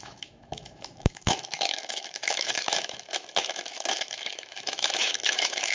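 Clear plastic shrink wrap being peeled and torn off a toy capsule package, crinkling continuously from about one and a half seconds in, after a couple of light knocks.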